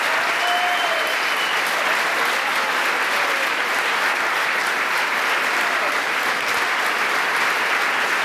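Audience applauding steadily after a youth choir's performance: a dense wash of many hands clapping, with a few faint voices calling out over it.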